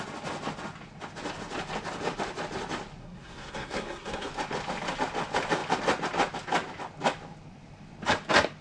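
Soft rustling and crackling of shredded vegan cheese being scattered and rubbed between fingers onto pizza rolls, with a brief pause about three seconds in and a couple of louder rustles near the end.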